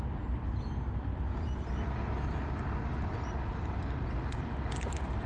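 Steady low rumbling background noise, with a few light clicks about four and a half seconds in.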